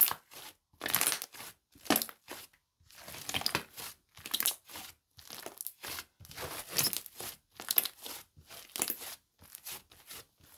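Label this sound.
slime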